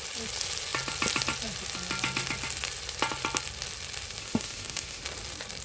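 Tomato paste, onions and beef bones sizzling steadily in a cast-iron pot, stirred and scraped along the bottom with a wooden spoon while the paste is seared.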